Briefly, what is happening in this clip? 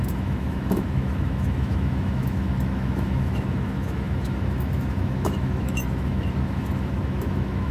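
Small metal hardware clinking as it is handled on a brake rotor hub and set down.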